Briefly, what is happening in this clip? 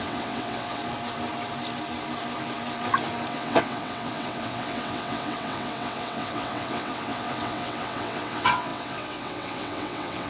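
Light clicks and a low background.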